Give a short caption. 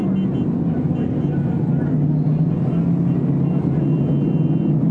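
Vehicle engines idling steadily, a low drone that wavers slightly in pitch, with indistinct voices behind it.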